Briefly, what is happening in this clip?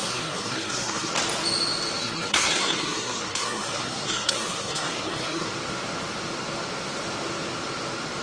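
Steady hum and rush of a badminton hall's fan ventilation.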